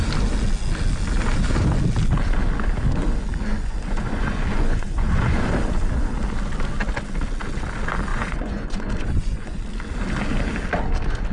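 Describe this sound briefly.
Mountain bike riding down a dirt singletrack: tyres rolling over the trail and the bike clattering and rattling over bumps, over a steady low rumble.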